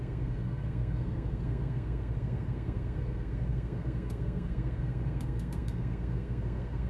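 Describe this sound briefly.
A steady low hum with faint computer mouse clicks scattered irregularly over it, now and then two or three in quick succession.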